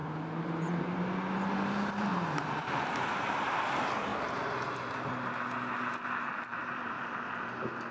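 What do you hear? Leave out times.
Nissan GT-R's twin-turbo V6 accelerating hard toward and past.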